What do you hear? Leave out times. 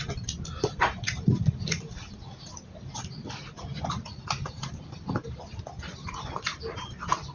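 A man chewing and smacking his lips as he eats rice by hand: many short, irregular wet clicks.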